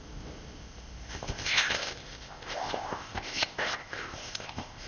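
Handling noise from a picture book being moved about close to the microphone: paper rustling and an irregular run of soft knocks and clicks, starting about a second in.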